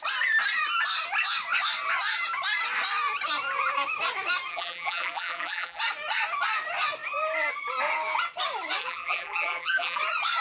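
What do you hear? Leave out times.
A litter of six-week-old Malshi (Maltese × Shih Tzu) puppies yipping and barking over one another without pause, in many overlapping high-pitched calls.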